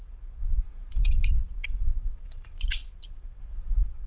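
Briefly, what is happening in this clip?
Typing on a computer keyboard: irregular key clicks, each with a low thud, coming in short runs and pauses.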